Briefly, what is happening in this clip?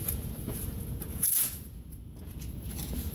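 A white fabric strap, likely hook-and-loop, worked around the hub of an aluminium pop-up display frame: scattered rustles and short ripping sounds.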